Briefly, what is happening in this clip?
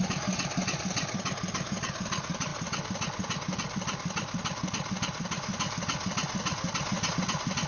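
The 16 hp gasoline engine of a 1907 Waterous horse-drawn fire engine runs steadily with an even, rapid beat.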